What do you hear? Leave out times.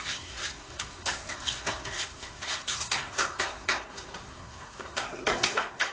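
Metal hibachi spatula and fork rapidly clacking and scraping on a steel griddle top as fried rice is chopped and mixed, over a steady sizzle of frying rice.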